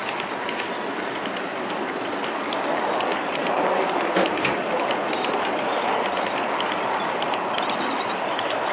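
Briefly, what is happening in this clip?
H0-scale model freight wagons rolling along the track.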